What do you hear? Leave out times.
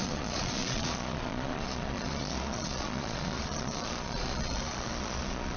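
Pencil lead scratching across paper in a run of quick strokes, drawing straight construction lines, with short pauses between strokes.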